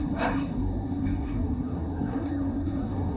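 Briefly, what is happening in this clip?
Pet parrot giving three short, sharp squawks.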